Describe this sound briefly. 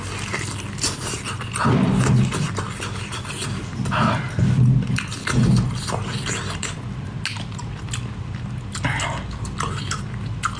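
Eating sounds of a person biting, sucking and chewing whole octopus: wet mouth clicks and smacks at irregular intervals, with a few short throaty sounds in between.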